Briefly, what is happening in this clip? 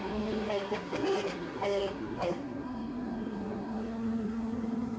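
Semi trucks rolling past with their diesel engines running, and truck horns sounding.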